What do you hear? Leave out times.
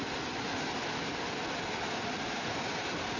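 TLK passenger train carriage rolling slowly along the track: a steady rumble and rattle of the wheels on the rails, heard from inside the moving train.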